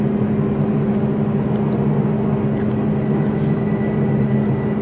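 A steady low hum of room background noise, with a few faint clicks.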